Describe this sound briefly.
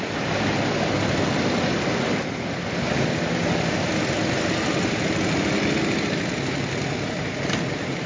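Motorcycles riding slowly past one after another, their engines running steadily. The sound swells and fades several times as each bike goes by.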